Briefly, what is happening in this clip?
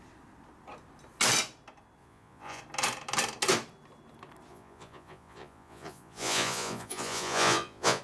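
Metal hand tools clanking and clinking against a steel motorcycle lift table.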